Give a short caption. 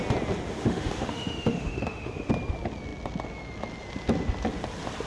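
Aerial fireworks going off: a dense, irregular run of pops and crackles.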